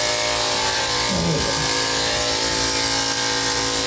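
Electric dog clippers with a #7 blade running with a steady hum while shaving a dog's body coat. A brief voice sounds about one and a half seconds in.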